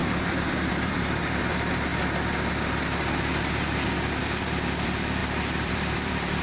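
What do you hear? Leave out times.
Grain thresher running steadily, threshed grain pouring from its outlet chute: a loud, even mechanical drone with a hiss over it.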